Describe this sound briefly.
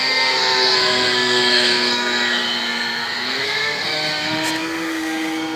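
Engine of a radio-controlled model airplane flying overhead, a buzzing drone that slowly slides down and up in pitch as the plane passes.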